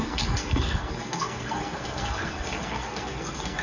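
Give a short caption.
Steady running and trickling water from a pond pump, with a few dull knocks as a clamp lamp is handled and fixed to the wire mesh.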